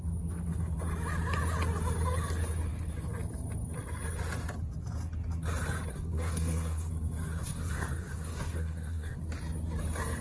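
Element Enduro Sendero RC crawler truck's electric motor and geartrain whirring steadily at crawling speed, a low steady hum, with the tyres scraping and crunching over loose dirt.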